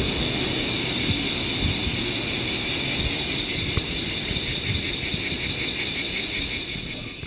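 A chorus of cicadas buzzing: a dense, steady high drone with a fast, even pulse. Low, gusty wind rumble on the microphone lies underneath.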